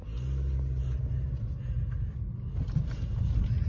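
Toyota car driving, its engine hum and road rumble heard from inside the cabin, growing louder just after the start and then holding steady.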